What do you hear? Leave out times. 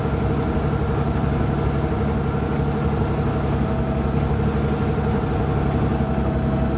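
Turbocharged BMW E46 M3's straight-six engine idling steadily, heard from inside the stripped race-car cabin.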